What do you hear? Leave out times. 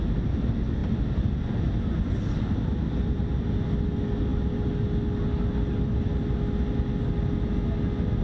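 Cabin noise inside an Airbus A319 airliner during its approach: a dense, steady rush of airflow and engine noise.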